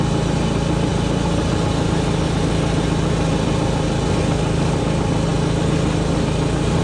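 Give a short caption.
Arctic Cat 120 youth snowmobile engine running under way.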